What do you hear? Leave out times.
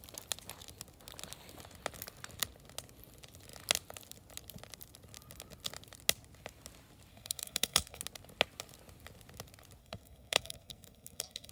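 Wood fire crackling in a stainless steel fire bowl, with frequent sharp irregular pops from the burning logs.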